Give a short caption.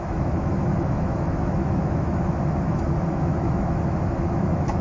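Steady cabin drone of a Boeing 737-800 in cruise, heard from a window seat near the engine: CFM56 turbofan hum and airflow noise with a constant low tone. The drone changes character abruptly a few times where the recording is cut.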